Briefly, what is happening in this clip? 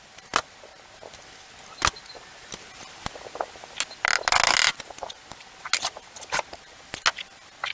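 Hand-tool and workpiece handling.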